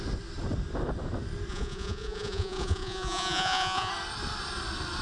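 Gravity X210 racing quadcopter in flight, its motors whining with a pitch that wavers as the throttle changes. About two and a half seconds in, a louder, higher whine rises and bends over it. A low rumble of wind on the microphone runs underneath.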